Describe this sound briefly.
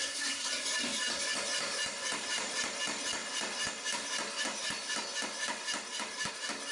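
Power hammer striking red-hot steel bar stock. It starts as a steadier, hissing run of blows.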